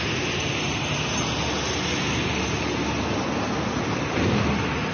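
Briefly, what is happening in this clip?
Steady low engine rumble.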